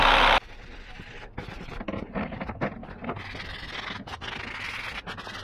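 Dual-action (random orbital) sander running loud and steady, cut off abruptly under half a second in. After that, a sanding sponge is rubbed by hand over a flat metal case panel in irregular scratchy strokes.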